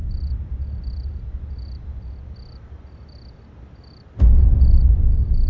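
Crickets chirping in a regular pulsing rhythm over a low bass rumble that fades almost away. About four seconds in, a sudden deep boom brings the low rumble back loud.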